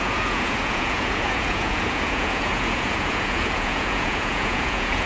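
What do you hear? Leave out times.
Shallow, rocky mountain river rushing over and between boulders: a steady rush of flowing water.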